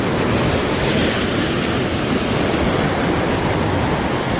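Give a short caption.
Sea surf washing and breaking against shoreline rocks in a steady rush that swells and eases.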